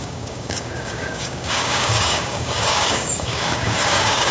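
Hands kneading crumbly durum wheat semolina pasta dough on a wooden board, with soft rubbing and scraping strokes about once a second that set in about one and a half seconds in.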